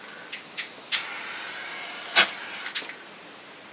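Butane torch flame hissing for about a second and a half while a small pile of silver glyoximate is heated and burns away, with a few sharp clicks before the hiss, where it starts, and two more where it ends and just after.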